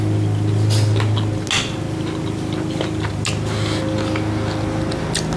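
A fork clicking against a ceramic plate: one sharp click about two seconds in, then a few lighter clicks, over a steady low hum.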